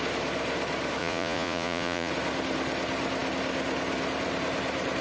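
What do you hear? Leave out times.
Sawmill machinery running steadily and loudly.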